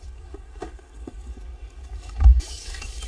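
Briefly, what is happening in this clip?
Water running steadily.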